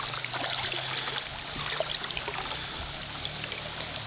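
Shallow stream water flowing and trickling steadily, with a few faint small splashes.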